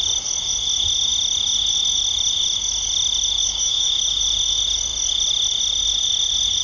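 Crickets chirping: a steady high trill with a second, higher chirp pulsing about four times a second above it.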